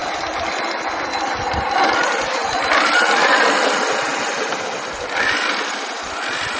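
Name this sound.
RC car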